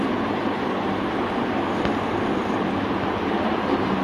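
Steady background noise, an even hiss and hum with no clear pitch, and a faint click about halfway through.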